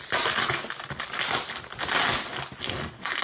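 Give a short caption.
Cardboard shipping box being opened by hand.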